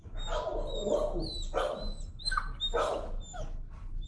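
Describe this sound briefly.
A timid dog screaming and yelping over and over as a hand grips its collar and neck: fearful protest at being handled there.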